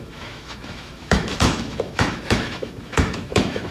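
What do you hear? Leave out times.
Punches from Rival RB5 bag mitts, old-school style gloves with little padding, landing on a hanging heavy bag: sharp thuds in quick combinations of several hits, with short pauses between them.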